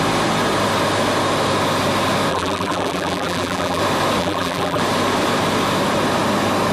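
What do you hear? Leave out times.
Cessna 172's piston engine and propeller heard inside the cockpit in flight.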